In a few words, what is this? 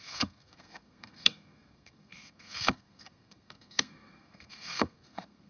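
trading cards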